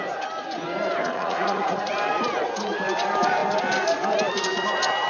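Several voices calling and shouting over one another, with scattered sharp clicks of ski poles and skis on snow; one long drawn-out shout near the end.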